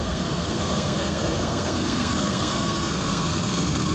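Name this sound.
jet airliner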